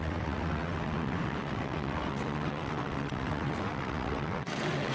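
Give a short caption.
City street traffic noise: a steady rumble and hiss of passing cars.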